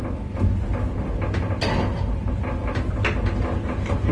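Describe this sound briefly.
2007 Lift Katowice passenger lift travelling upward, heard from inside the car.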